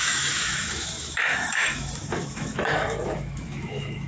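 Hot ghee tempering with mustard seeds sizzles as it meets the batter, fading within the first second. Then a metal spoon and the steel tadka pan clink sharply against the ceramic bowl three times as the tempering is scraped out and stirred in.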